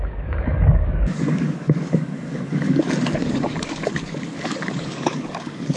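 Hooked rainbow trout thrashing and splashing at the surface as it is played to a landing net, over running stream water, with a string of short sharp splashes and one stronger one about two seconds in. Wind rumbles on the microphone for the first second or so.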